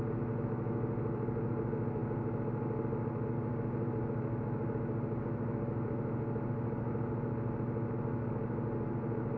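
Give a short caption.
Steady machine hum made of several held tones that stays level throughout.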